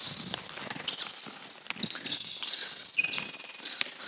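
Basketball dribbled on a wooden court, with irregular dull bounces and the short high squeaks of sneakers as players cut and shuffle in defence.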